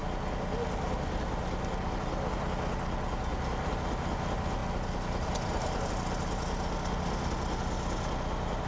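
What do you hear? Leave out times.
Boat engine running at a steady, even drone.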